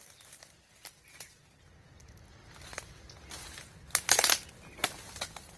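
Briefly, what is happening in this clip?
Footsteps crunching and crackling through dry grass and brush, in irregular steps.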